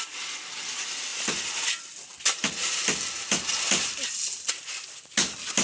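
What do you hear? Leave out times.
A steel shovel scraping and scooping through wet gravel, the stones crunching and clinking in many irregular strokes, as gravel and water are mixed by hand for concrete.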